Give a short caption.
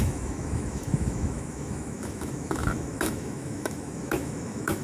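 Firewood being chopped with a hand blade.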